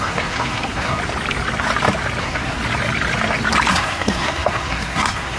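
Hand sloshing and groping in muddy water at the bottom of a dug hole, with two sharper splashes about three and a half and five seconds in.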